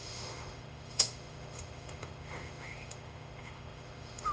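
One sharp click about a second in and a few faint ticks from handling the Bolens weed wacker engine during a start attempt; the engine does not fire or run.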